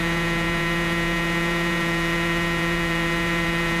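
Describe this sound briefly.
Large Airstar Mongoose RC helicopter in flight, heard from a camera mounted on its nose: a loud, steady mechanical whine from its motor and rotor drive, holding one pitch.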